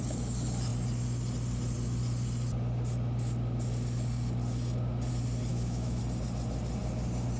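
Canister steam cleaner blasting steam from its wand onto a rubber floor mat: a steady hiss that cuts out briefly a few times around the middle. A strong steady low hum runs underneath.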